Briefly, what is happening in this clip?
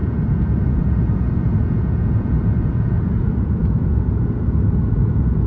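Steady cabin roar inside a Boeing 737-8 MAX on final approach: CFM LEAP-1B engine and airflow noise, mostly low rumble.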